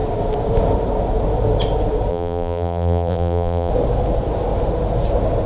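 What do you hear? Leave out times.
Steady running noise heard from inside a CRRC Qingdao Sifang-built MTR Island Line Q-Train car in motion: an even low rumble of wheels and motors, with a few faint clicks.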